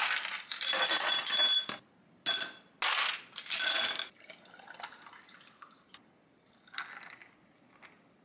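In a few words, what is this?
coffee machine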